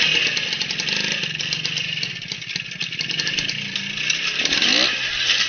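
Classic two-stroke trials motorcycle riding slowly past close by, its single-cylinder engine popping steadily. The throttle is blipped near the start and again about four and a half seconds in.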